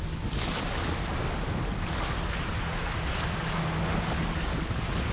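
Turbulent tidal bore water rushing and churning around a canoe, with wind buffeting the camera microphone.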